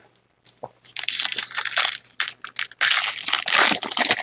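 A foil trading-card pack wrapper being torn open and crinkled by hand: dense, irregular crackling that starts about a second in.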